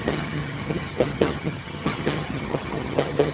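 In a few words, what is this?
freight train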